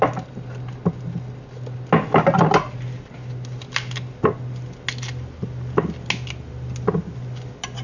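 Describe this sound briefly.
Kitchen knife cutting a cauliflower head into florets on a wooden cutting board.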